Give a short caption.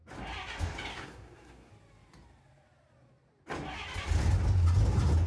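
1946 Dodge Power Wagon's flathead six-cylinder engine being cranked on the starter in four separate tries, just after a tune-up with new points, condenser, cap, rotor and plugs.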